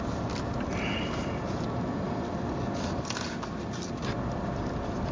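Rustling, crinkling and a few sharp clicks as a plate of tacos is handled and picked up for a first bite, over a steady low rumble inside a car.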